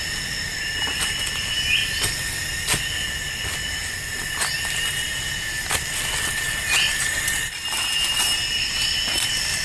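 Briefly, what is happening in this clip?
Tropical forest ambience: insects keep up a steady high-pitched trilling with repeated short chirps, while footsteps rustle through dry leaf litter.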